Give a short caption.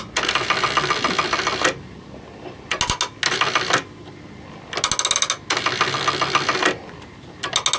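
Rotary dial of a plastic 'Nikola Tesla' automatic telephone, dialled by hand digit after digit: each turn of the dial gives a short run of rapid mechanical clicks, with brief pauses between digits.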